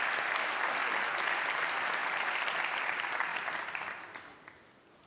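Audience applause, a dense patter of many hands clapping, which dies away about four seconds in.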